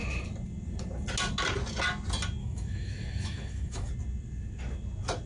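A few light clicks and taps of a small screwdriver and plastic wire connectors as wires are worked loose from a harness, most of them in the first half and one more near the end, over a faint low hum.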